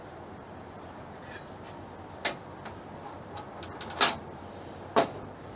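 Three light, sharp metal clicks in the second half, with faint ticks between: small aluminium spacer plates being pulled from a soldered copper antenna patch and handled at a bench vise.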